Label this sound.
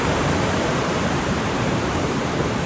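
creek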